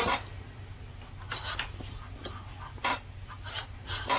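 Small plastic sewing clips snapping shut on layered fabric and batting, a handful of faint separate clicks with light fabric rustle between.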